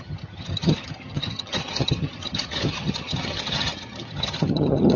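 Rumble and irregular knocks of a small open vehicle travelling along a road. Near the end a louder rushing noise sets in, wind blowing over the microphone as it moves.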